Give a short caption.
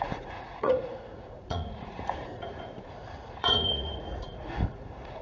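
Fishing line and tackle knocking against a metal dock railing: a series of sharp metallic clinks, about five.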